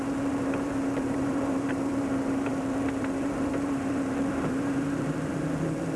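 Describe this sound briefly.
Steady mechanical hum holding one constant drone note.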